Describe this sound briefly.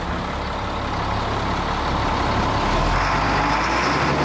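2000 Chevrolet C6500 dump truck's Caterpillar diesel engine running steadily at idle.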